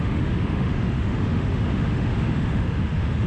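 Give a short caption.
Suzuki V-Strom 1000 motorcycle cruising at a steady speed: a constant rush of wind on the microphone with engine and road noise beneath it.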